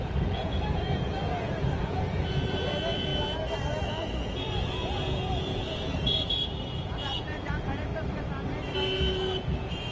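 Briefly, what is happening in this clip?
Vehicle horns honking in short toots, one after another, over the rumble of engines in gridlocked street traffic, with a crowd's voices all around.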